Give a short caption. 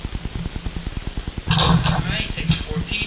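White PVC pipe and fittings being handled and fitted together.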